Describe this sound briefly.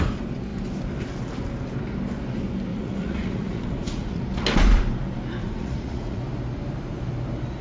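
Front door with a keypad deadbolt being unlocked and opened.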